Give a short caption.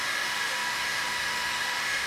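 An 18.5 kW Tesla-type disc sand pump and its electric motor running steadily under load while pumping a sand-water slurry: a loud, even mechanical whine made of several steady tones.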